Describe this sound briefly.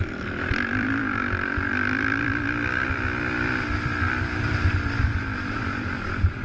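Race quad's engine running hard under the rider, its revs rising and falling over and over with throttle and gear changes. Sharp knocks from the rough dirt track come through the chassis.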